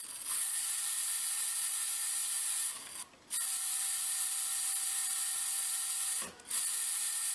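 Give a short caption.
A tiny electric motor drives a 3D-printed plastic reduction gearbox with a steady high whir and gear rattle.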